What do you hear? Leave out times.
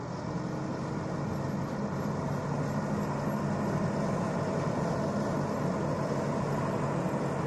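JCB 3DX backhoe loader's diesel engine running and revving as the machine backs up, its reversing alarm beeping rapidly.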